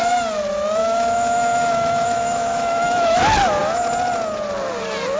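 FPV quadcopter's electric motors and propellers whining, heard from the camera on board the drone. The pitch dips and rises as the throttle changes, with a brief louder surge about three and a half seconds in and a lower pitch near the end.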